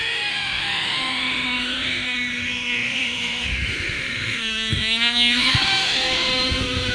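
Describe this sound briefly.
Cox .049 Tee Dee two-stroke glow engine running at high speed in a model airplane in flight, a thin high buzz whose pitch wavers as the plane moves about the sky.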